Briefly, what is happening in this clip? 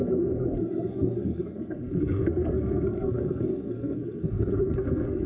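Steady, muffled underwater rumble of moving water heard through a submerged camera, with gurgling from a diver's rising bubbles.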